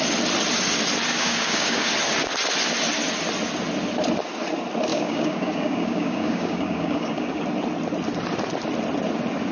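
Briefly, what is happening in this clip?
Steady road and wind noise of a bicycle ride.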